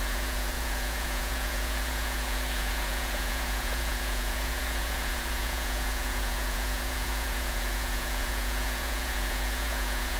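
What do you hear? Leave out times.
Steady hiss with a low electrical hum: the recording's own noise floor in a quiet spot.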